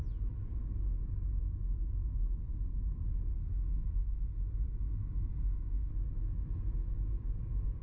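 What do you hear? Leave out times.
Car driving, with a steady low rumble of engine and road noise. A car horn gives three short toots.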